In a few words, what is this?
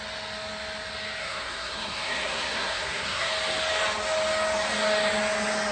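leaf blower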